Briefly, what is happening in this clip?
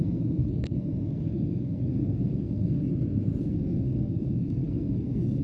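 Steady low rumble inside an airliner cabin in flight: jet engine and airflow noise.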